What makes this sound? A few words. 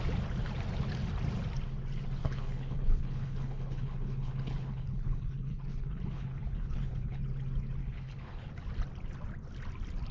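boat engine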